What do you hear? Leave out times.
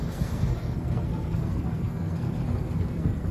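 A small boat's engine running steadily underway, a low hum made of several steady tones, with wind buffeting the microphone and water splashing.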